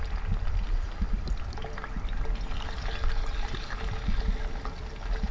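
Fish frying in hot oil in a cast iron skillet: a steady sizzle with many small crackles and pops as the pieces are laid in, over a low rumble. The cook calls the oil too hot.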